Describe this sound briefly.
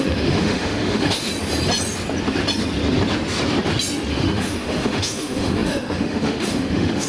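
Freight wagons of a long goods train rolling past close by: a steady heavy rumble of wheels on rail, broken by frequent sharp clacks and short high squeals from the wheels.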